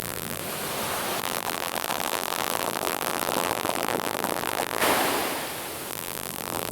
芝蘭公園, 三芝區後厝里, New Taipei City - the waves
Big Wave, Sound of the waves
Zoom H2n MS+H6 XY
15 April 2016, ~08:00